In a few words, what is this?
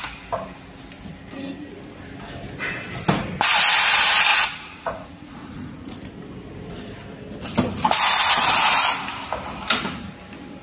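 vacuum sealing machine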